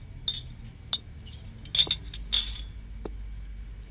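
Glasses and crockery clinking in a few separate light clinks, the loudest about two seconds in, as dishes are handled on a serving tray.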